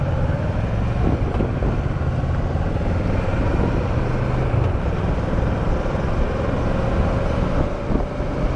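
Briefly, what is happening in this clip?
Kawasaki Versys 650's parallel-twin engine pulling away and accelerating.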